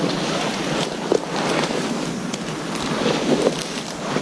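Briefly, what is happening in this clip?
Dry bracken ferns rustling and crackling against the legs of someone wading through them on foot, a continuous brushing noise broken by many short snaps.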